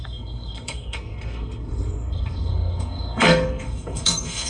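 Metal hand tools handled on a workbench: faint clicks, then a loud sharp metal clank about three and a half seconds in that rings briefly, and a lighter, higher metallic click just under a second later.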